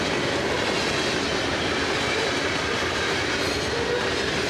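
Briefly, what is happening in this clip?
Freight train's tank cars and covered hoppers rolling past close by: a steady rumble with the clickety-clack of steel wheels over the rails.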